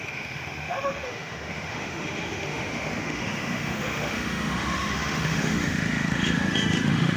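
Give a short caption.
Roadside traffic noise with people's voices in the background.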